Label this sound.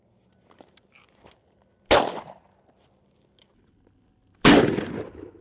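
shotgun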